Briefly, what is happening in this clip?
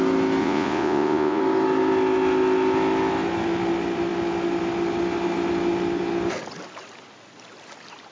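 Motorboat engine running steadily at cruising speed, a loud, even drone with a few held pitches.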